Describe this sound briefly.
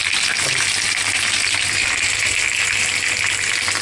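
Curry leaves and cumin seeds sizzling in hot sesame oil in a pan, a dense, steady crackle of many fine pops.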